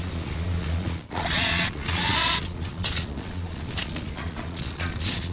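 Black plastic RC kit chassis parts handled and screwed together with a small hand screwdriver: two short rasping scrapes with a faint squeak between about one and two seconds in, then a few light clicks.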